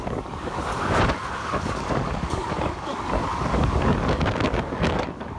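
Strong gusts of wind buffeting the phone's microphone: a loud, uneven rumble that swells and drops with each gust.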